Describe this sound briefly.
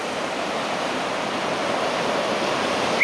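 Steady wash of small waves breaking on a sandy beach.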